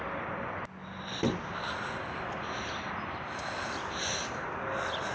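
Steady outdoor background noise with a single sharp knock a little under one and a half seconds in.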